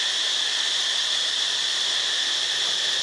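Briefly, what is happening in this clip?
Steady, high-pitched insect chorus, a continuous drone with no breaks.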